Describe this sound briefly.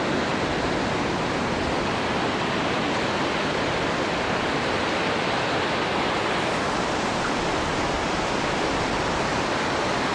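Ocean surf washing up a sandy beach.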